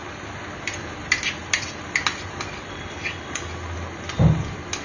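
A spoon clinking and scraping against a small bowl as poppy-seed paste is scraped out into a pan: a run of sharp clicks, with a dull thump about four and a half seconds in.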